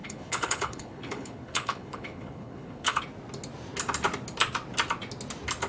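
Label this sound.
mouse clicks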